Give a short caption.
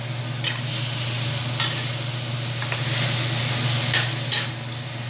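Duck pieces and crushed ginger sizzling as they are stir-fried in a stainless steel wok, with a metal spatula scraping and clanking against the pan at irregular intervals.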